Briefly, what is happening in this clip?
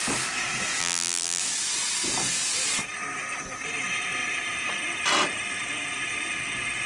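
A 15-inch gauge steam locomotive hissing steam.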